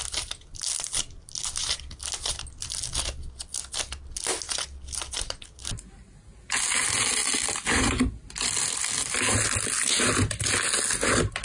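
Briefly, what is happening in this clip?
Slime being pressed and squeezed by hand, giving many short sticky clicks and pops.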